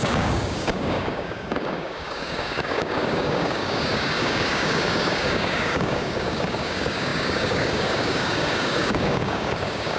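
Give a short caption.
Large ground fountain firework, a 'volcano' rated for a 6-metre spark column, burning with a steady dense hiss and rush of sparks, broken by occasional sharp cracks.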